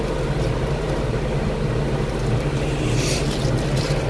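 A steady low background hum, with a brief soft hiss about three seconds in.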